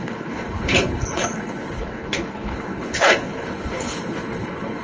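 A wardrobe door being unlatched and swung open. One sharp click a little after three seconds in is the loudest sound, with a few fainter clicks and rustles of handling before it.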